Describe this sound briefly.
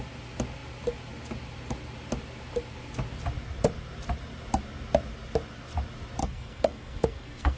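Pads of a Selmer Mark VI alto saxophone closing onto their tone holes as the keys are pressed very gently, one after another.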